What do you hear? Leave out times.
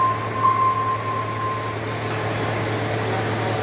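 Steady low machine hum with background noise, faint scattered clicks and two brief higher tones.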